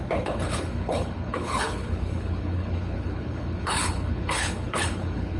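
Chef's knife chopping fresh herbs on a plastic cutting board: irregular knocks of the blade against the board, some in quick runs, over a low steady hum.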